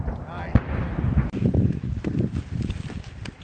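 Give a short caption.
Footsteps of several people walking through dry grass and brush, with boots crunching and the vegetation rustling in a dense, uneven stream.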